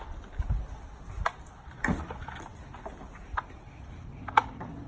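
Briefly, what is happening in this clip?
Basset hound rolling and wriggling on its back in grass: soft rustling with about six short, sharp clicks at uneven intervals.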